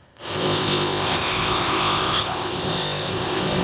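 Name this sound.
power tools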